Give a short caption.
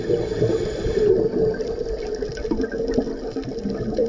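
Scuba diver breathing through a regulator, heard underwater.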